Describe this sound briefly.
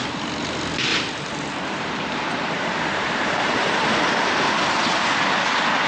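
City street traffic.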